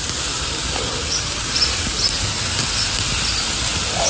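Steady high-pitched insect drone over a faint hiss of chicken sizzling on a charcoal grill, with one sharp click about three seconds in.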